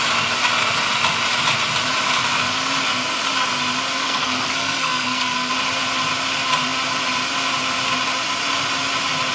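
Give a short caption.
Electrolux countertop blender running steadily on its highest speed setting, blending mulberries with ice, with a steady motor hum.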